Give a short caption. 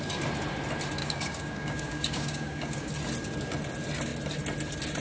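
Automatic chain link fence weaving machine running on its own, a steady motor hum and a steady high whine under fast, even mechanical clatter.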